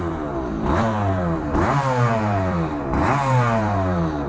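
Freshly rebuilt 1991 Suzuki RGV250 VJ22's two-stroke V-twin through Arrow exhausts, revved from idle four times, each rev rising sharply and falling back. It sounds great: the rebuilt engine is running well.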